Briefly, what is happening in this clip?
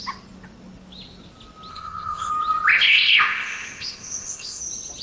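Forest birds calling: short, high, down-slurred whistles repeated over and over, quiet in the overall mix.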